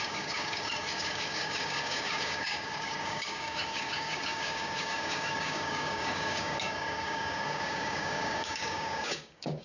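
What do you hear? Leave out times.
A lathe running with an abrasive strip held against the spinning part.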